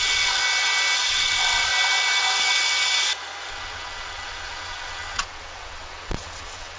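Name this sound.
milling machine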